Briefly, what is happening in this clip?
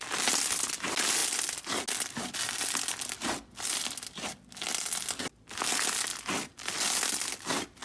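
Hands squeezing and kneading pink slime packed with small plastic beads, giving a dense run of crisp crackling and popping squishes.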